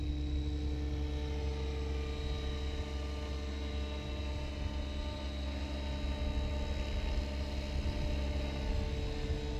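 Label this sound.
RC helicopter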